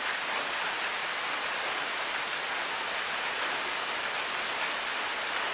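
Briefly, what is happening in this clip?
Heavy rain falling.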